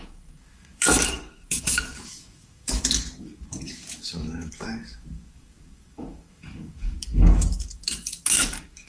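Bench handling noises from working silver wire and a soldering iron around a rotary switch: several short scraping and clinking bursts, a few of them loud, with quieter handling between.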